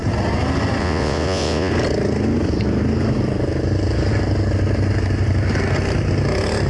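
ATV engine running steadily, a low continuous drone with no clear revving.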